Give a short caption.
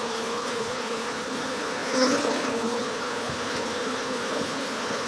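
Honeybees buzzing at the entrance of a hive, a steady hum of many bees flying in and out. A few low thumps come through at scattered moments.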